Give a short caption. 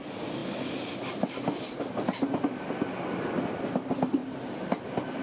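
Great Western Railway Class 800 bi-mode train pulling into the platform on its underfloor diesel engines.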